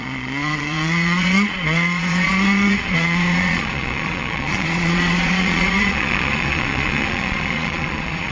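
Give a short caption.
2008 Yamaha YZ125's two-stroke single-cylinder engine pulling the bike along.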